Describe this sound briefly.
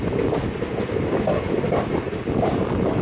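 Passenger train pulling out of a station, heard from the open coach door: a steady running rumble with irregular clicks and clanks of the wheels over the track.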